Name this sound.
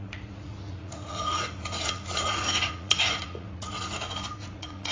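spoon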